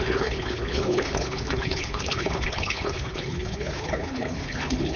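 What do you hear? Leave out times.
Water pouring from a hose into an aquarium, splashing and bubbling steadily as the tank refills.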